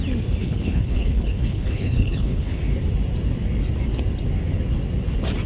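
Outdoor ambience: a steady low rumble with a few faint, short bird chirps.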